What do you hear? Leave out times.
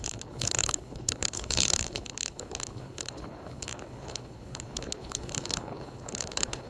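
A bicycle being ridden over paving slabs and asphalt: continual irregular rattling and clicking from the bike and its mounted camera, with low wind rumble on the microphone.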